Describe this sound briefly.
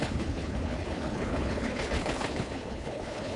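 Double-stack intermodal freight train passing close at speed: a loud steady rumble of steel wheels with repeated clickety-clack over the rail joints.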